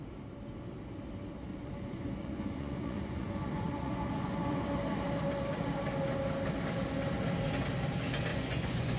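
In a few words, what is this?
freight train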